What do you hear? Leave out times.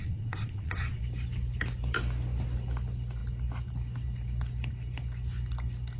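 Cat licking and eating food from a small plastic cup held by hand, faint wet clicking of its tongue.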